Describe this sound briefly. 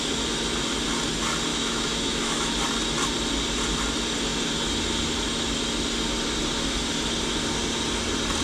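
Hot air rework gun blowing steadily at full airflow, an even hiss with a low hum, heating a USB port's solder joints to desolder it from the circuit board.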